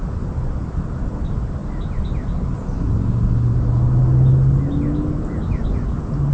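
Outdoor ambience: a low rumble with scattered short bird chirps. A steady low drone sets in about three seconds in.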